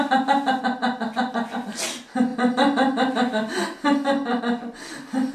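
A man's voice making long, pulsing, wordless sounds in runs of one to two seconds, with a sharp breath in about one and a half seconds in; it has the jerky, chuckling character of laughter.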